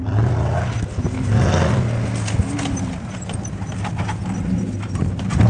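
Hummer H1 driving off-road on dirt, its engine rising and falling with the throttle and a run of clicks and rattles in the middle. The engine is loudest as it revs up near the end.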